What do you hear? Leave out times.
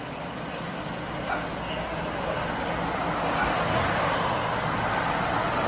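Heavy truck engine running amid road traffic.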